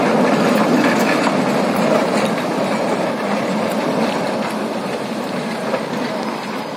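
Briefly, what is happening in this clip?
Narrow-gauge LÁEV forest railway train rolling past, its diesel locomotive hauling a string of passenger carriages, wheels running on the track.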